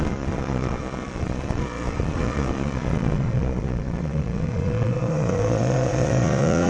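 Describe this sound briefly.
Racing motorcycle engine heard from onboard, held at high revs in top gear.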